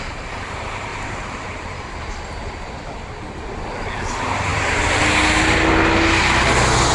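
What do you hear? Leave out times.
Loaded coal hopper wagons rolling past on the rails: a steady rumble of steel wheels.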